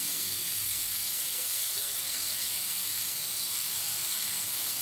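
Steady, loud hiss of compressed air at a tyre-changing stand, with no break.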